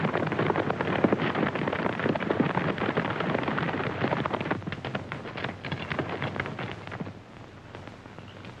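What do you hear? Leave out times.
Horses galloping hard, a dense clatter of hoofbeats mixed with splashing water as they cross a shallow creek.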